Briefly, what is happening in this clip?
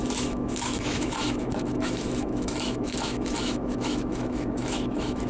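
Kitchen knife finely chopping fresh coriander and mint leaves on a wooden cutting board: irregular light taps of the blade on the board, a few sharper than the rest, over a faint steady hum.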